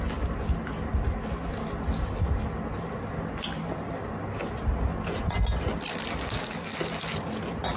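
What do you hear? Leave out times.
Eating sounds of two people eating chole bhature by hand: scattered wet mouth smacks and chewing, with fingers tearing fried bhature and dipping into chickpea curry, heard as short irregular clicks over a steady low hum.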